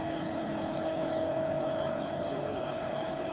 Sound effects > Other mechanisms, engines, machines
Parabolic antenna movement
recorded at Medicina Radio Observatory with zoom h6